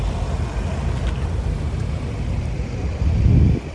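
Low, uneven outdoor rumble picked up by a handheld phone's microphone while walking. It swells loudly for about half a second near the end, then drops.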